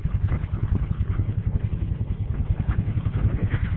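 ATV engine running steadily at low speed close by, a low, even pulsing with no revving.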